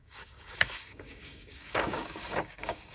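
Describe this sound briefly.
Pages of a coloring book being turned and hands rubbing the paper flat, a run of rustles and short sharp taps.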